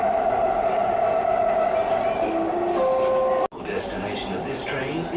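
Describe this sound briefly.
Dubai Metro train running, heard from inside the car.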